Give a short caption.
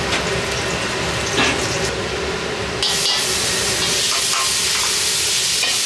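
Vegetables stir-frying in a wok over a gas burner: steady sizzling, with a metal ladle scraping and knocking against the wok, over a steady hum.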